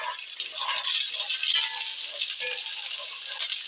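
Sliced onions and green bell pepper strips sizzling and crackling in a little hot oil in a nonstick pan while being stirred with a wooden spoon, with one sharp click about three and a half seconds in.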